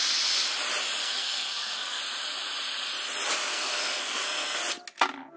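Heat gun blowing a steady hiss of hot air to soften the end of a clear braided vinyl hose before it is pushed onto a fitting. It cuts off about five seconds in, followed by a few light clicks.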